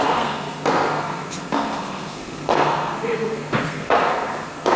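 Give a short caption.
Padel rally.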